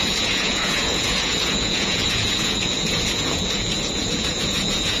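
A steady, high-pitched insect trill, with soft rustling and patter from a dry fish-bait mix of puffed and flattened rice, bran and spices being stirred by hand.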